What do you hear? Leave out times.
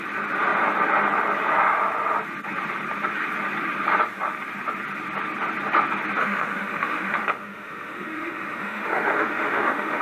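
Steady muffled hiss with scattered clicks and crackles, the surface noise of a worn copy of an old film soundtrack. The hiss grows and fades in patches.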